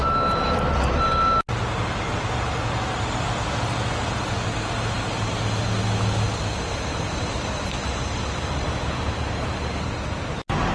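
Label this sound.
reversing alarm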